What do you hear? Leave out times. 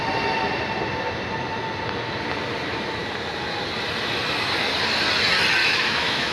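Alstom Coradia Jazz electric multiple unit pulling in alongside the platform, growing louder as it draws level. Its running noise carries a faint steady whine.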